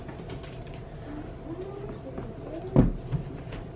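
Indistinct background chatter of young children, with a sharp knock about three seconds in and a lighter one just after.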